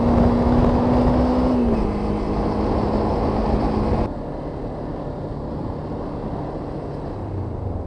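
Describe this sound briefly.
Kawasaki Ninja 250 motorcycle engine heard from the rider's camera.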